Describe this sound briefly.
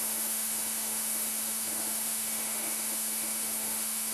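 Industrial machinery hum with a steady low drone and several high whines.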